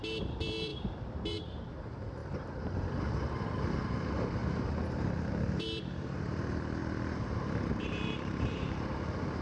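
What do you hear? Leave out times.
Motorcycle running at riding speed with steady engine, wind and road noise, heard from the rider's seat.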